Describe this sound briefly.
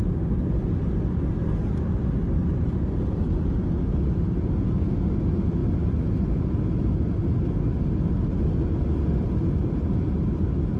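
Steady in-cabin road noise of a car cruising along a highway: an even low rumble of tyres and engine that holds the same level throughout.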